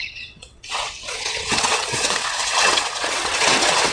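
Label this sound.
footsteps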